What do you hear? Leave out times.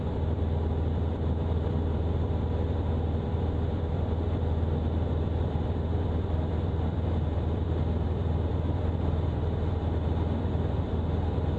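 Robin DR400's 180 hp four-cylinder Lycoming engine and propeller running steadily at cruise power, heard inside the cockpit as a loud, even drone with a deep hum.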